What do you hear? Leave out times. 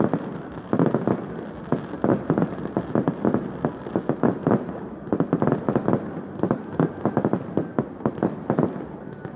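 Fireworks display firing continuously.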